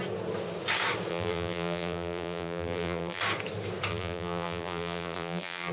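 Three short rustling noises, about two seconds apart, over a faint steady hum.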